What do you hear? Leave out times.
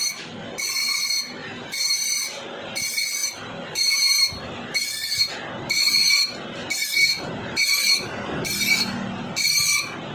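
A hand thread tap squeaking as it is turned into a stud hole in an aluminium cylinder head, cutting new threads.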